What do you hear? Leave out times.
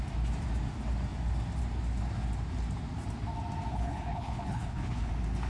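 Steady low rumble of indoor store background noise.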